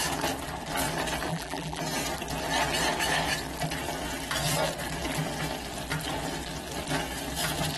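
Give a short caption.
Silicone spatula stirring and scraping a boiling, foaming caramel base of sugar, syrup, butter and milk in a stainless steel saucepan, with a soft sizzle of bubbling and small scrapes and clicks against the pot.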